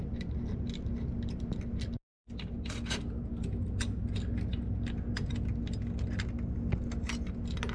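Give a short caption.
Irregular light metallic clicks and scrapes as a steel GM starter shim is slid into place under the starter's mounting bolt with a long magnetic pickup tool, over a steady low hum.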